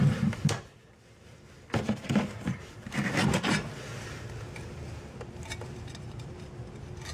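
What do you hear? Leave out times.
Scored sheet glass being snapped apart and handled by gloved hands.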